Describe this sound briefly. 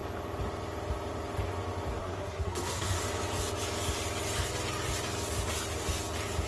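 Handheld steam cleaner jetting steam: a steady hiss over a low hum.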